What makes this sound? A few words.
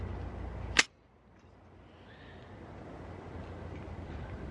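slingshot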